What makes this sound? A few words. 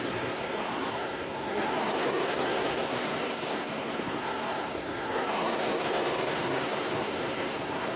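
rowing machine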